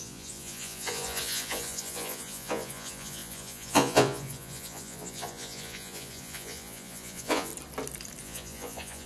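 Bombil (Bombay duck) fish frying in hot oil: a steady sizzle, with a utensil knocking against the pan several times as the fried fish are lifted out, loudest in a double knock about three and a half seconds in. The sound cuts off abruptly near the end.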